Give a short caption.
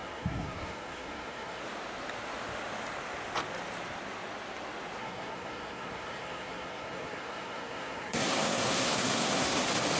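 Water pouring over a stone river weir.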